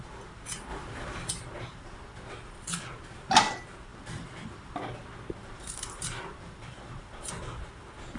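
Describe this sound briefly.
A knife cutting raw bitter gourd (karela) into chunks.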